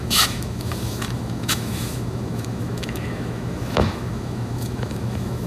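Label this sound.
rodent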